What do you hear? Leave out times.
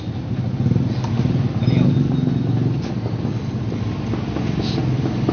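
An engine running steadily, with light clicks from pliers and wires being handled.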